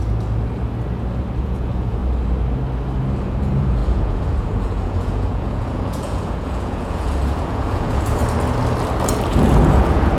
Grunewald, Berlin, Germany - Under the motoway, traffic thumps over a gap in ashpalt
Fine sunny day. The sounds are close above ones head.